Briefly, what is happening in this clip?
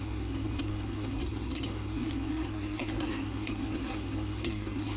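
Hot frying oil sizzling, with short scattered pops and crackles over a steady low hum.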